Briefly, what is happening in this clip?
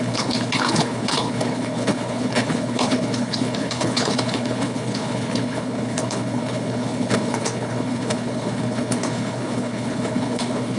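Typing on a computer keyboard.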